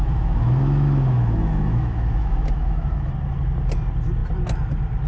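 Ferrari Dino 246's V6 engine idling steadily, heard from inside the cabin. A short hum rises and falls in pitch about half a second in, and a few light clicks come later.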